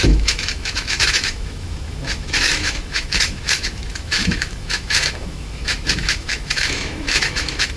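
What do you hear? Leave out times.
GAN 460 M 4x4 speedcube being turned fast during a solve: bursts of rapid plastic clicking and clacking as the layers snap around, with short pauses between bursts.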